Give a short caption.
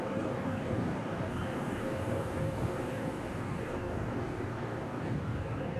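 Truck wash machinery and water spray running: a steady rumble under a constant hum.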